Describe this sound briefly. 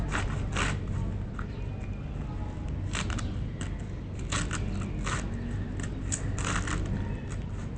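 Cabbage being sliced against the upright blade of a boti: crisp, crunchy cuts through the packed leaves, in short irregular runs of a few strokes with pauses between.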